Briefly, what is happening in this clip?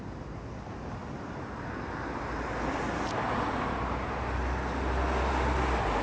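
Road traffic.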